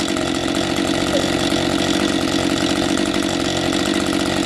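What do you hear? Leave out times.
Husqvarna 550 XP two-stroke chainsaw running in free air, not cutting.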